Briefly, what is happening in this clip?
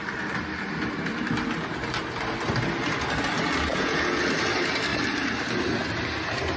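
HO scale Spectrum 2-10-0 Russian Decapod model steam locomotive running on the track, its motor and wheels whirring.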